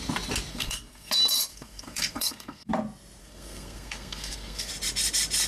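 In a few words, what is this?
angle grinder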